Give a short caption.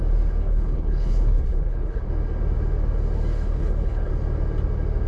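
Jeep engine running at idle, a steady low rumble with a few faint clicks.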